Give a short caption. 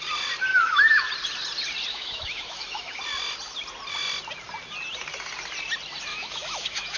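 Rainforest ambience: a dense, steady chorus of chirping creatures.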